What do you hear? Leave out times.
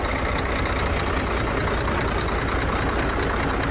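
Scania P114 truck's 380 hp inline-six diesel idling steadily.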